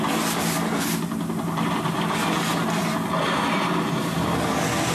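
Steady engine hum with repeated short hissing bursts from effect jets spraying water and mist, turning into a continuous louder hiss a little over halfway through.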